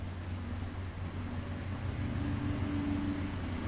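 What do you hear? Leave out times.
Steady low background hum.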